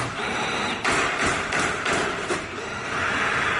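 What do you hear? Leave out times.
Allio automatic canvas stretching and stapling machine running through a cycle.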